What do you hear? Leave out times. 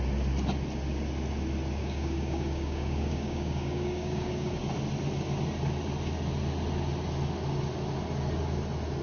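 Heavy diesel engine of a crane running steadily during a lift.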